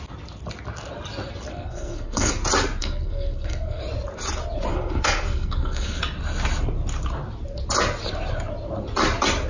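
Close-miked mouth sounds of eating river snails and rice by hand: about half a dozen short, sharp sucks and lip smacks, two of them close together near the end, with soft chewing between.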